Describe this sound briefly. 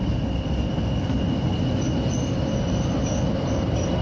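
English Electric Class 20 diesel locomotive D8188 drawing its train slowly past.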